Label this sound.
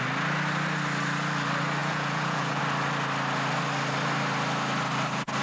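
tractor engine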